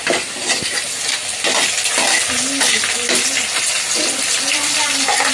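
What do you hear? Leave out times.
Garlic-ginger paste sizzling in hot ghee with browned onions in a metal karahi, while a slotted metal spoon stirs and knocks against the pan.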